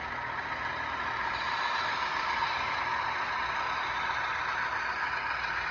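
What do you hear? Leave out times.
HO scale model coal train running past, with the diesel engine sound of its Dash 8 locomotives and the steady rumble of the cars on the track.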